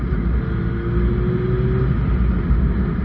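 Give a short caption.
Motorcycle engine accelerating.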